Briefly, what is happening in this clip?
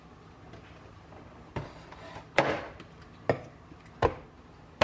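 Light clicks and knocks of plastic packaging being handled.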